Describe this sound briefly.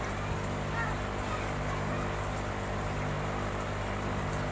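Steady watery hiss and light splashing in a shallow fish tub as a hand moves through the water, over a low steady hum.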